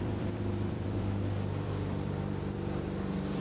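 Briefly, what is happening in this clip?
Motorboat under way at speed: the engine runs with a steady drone over the rush of water spraying off the hull.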